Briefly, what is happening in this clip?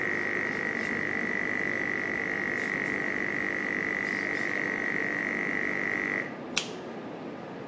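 Delta robot prototype running a pick-and-place move.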